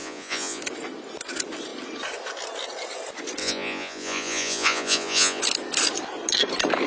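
Small metal parts and hand tools clinking and scraping against the cast-iron cylinder head of a two-cylinder diesel engine as the rocker arms and valve-train nuts are fitted. There are scattered sharp clicks, coming thicker and louder in the second half.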